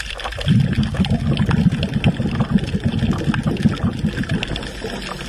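Underwater bubbling: a dense run of low gurgles starting about half a second in and easing off near the end.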